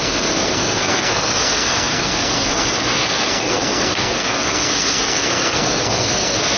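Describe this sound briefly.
Steady loud hiss of running machinery, with a few short clicks and knocks scattered through.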